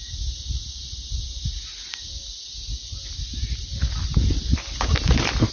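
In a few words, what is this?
thrush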